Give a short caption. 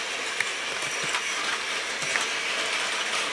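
Battery-powered Plarail toy trains running on plastic track: a steady whirr of small motors and gearboxes, with light clicks and rattles of wheels and wagons over the track.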